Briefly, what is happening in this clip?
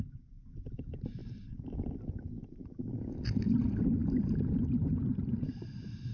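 Scuba diver breathing underwater through an Apeks regulator.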